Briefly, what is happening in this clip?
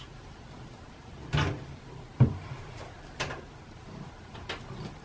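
A few light knocks of a wooden cabinet door being bumped as the cat rubs along it.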